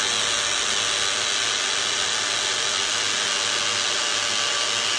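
Corded hammer drill in hammer-drill mode boring into brick. It runs at a steady loud level, with the hammer action letting the bit go all the way in, then cuts off abruptly near the end.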